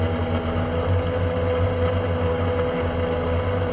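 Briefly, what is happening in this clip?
Small motorboat's engine running steadily at speed.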